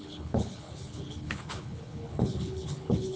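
Marker pen writing on a whiteboard, faint: light taps from the pen strokes about once a second, with a couple of brief thin squeaks.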